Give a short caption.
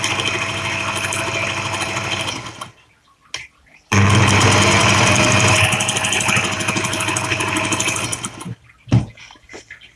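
Singer 201K electric sewing machine stitching through leather in two runs with a short pause between.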